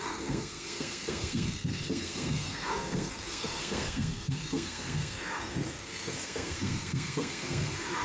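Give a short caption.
Automatic folding face-mask machine with valve welding, running in continuous cycles: a fast rhythmic mechanical clatter with a steady hiss.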